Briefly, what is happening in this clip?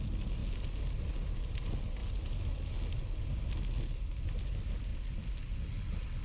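Wind buffeting an action camera's microphone while travelling down a road, a steady low rumble with the noise of the moving vehicle underneath.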